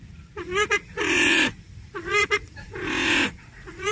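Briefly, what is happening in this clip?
Silver pheasant calling over and over.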